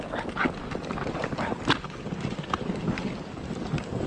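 Sledge runners scraping and crunching over a snowy toboggan run, with irregular clicks and knocks from bumps in the track.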